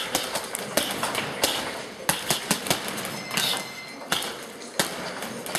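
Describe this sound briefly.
Gloved punches landing on a double-end punching ball hung on cords.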